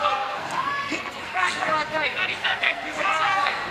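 Raised voices shouting in the arena, several at once in places, high and strained rather than conversational.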